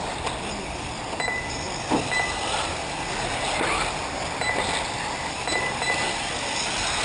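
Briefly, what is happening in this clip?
Electric 1/8-scale RC off-road buggies racing on a dirt track: a steady low rumble with several sharp clacks as the buggies land and strike the track.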